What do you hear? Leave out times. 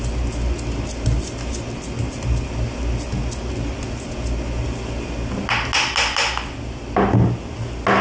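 Silicone spatula pressing and scraping semolina batter in a baking tray, with the tray being handled.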